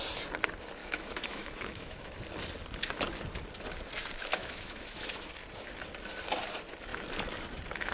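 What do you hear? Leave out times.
Giant Talon hardtail mountain bike rolling fast downhill on a dirt trail: knobby Maxxis Ikon tyres crunching over dry leaves and dirt, with frequent clicks and rattles from the bike over bumps.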